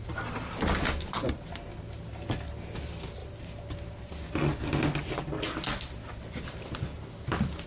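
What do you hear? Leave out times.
Wooden door being opened and handled: scattered knocks, creaks and scrapes.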